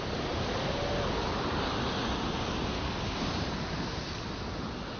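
Rough surf breaking on the shore, with wind buffeting the microphone: a loud, steady rushing noise, heaviest in the low end, easing slightly toward the end.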